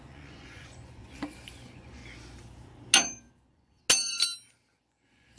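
Steel hub-cap wrench clanking against a trailer wheel hub: two sharp metallic clanks with a bright ringing tail, about two and a half and three and a half seconds in, with a fainter click before and after, over a steady low hum.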